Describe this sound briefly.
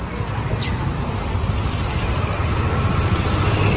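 A motor vehicle's engine rumbling low and growing steadily louder, as if drawing near.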